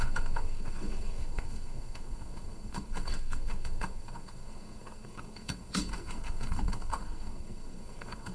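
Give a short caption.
Irregular clicks and clacks of hands working on a half-built NOM60 stacked-acrylic keyboard: fingers pressing over the switch plate and handling the acrylic case.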